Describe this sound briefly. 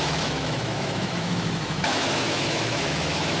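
Lycoming IO-360 four-cylinder, horizontally opposed aircraft engine running under load on an engine dynamometer, exhausting through short open stacks.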